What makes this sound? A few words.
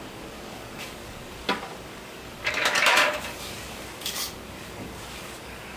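running water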